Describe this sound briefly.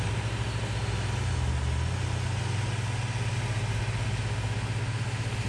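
Diesel engine of heavy earthmoving machinery running steadily under work.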